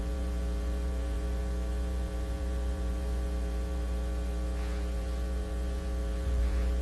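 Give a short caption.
Low, steady electrical mains hum on the sound feed, made of many evenly spaced steady tones.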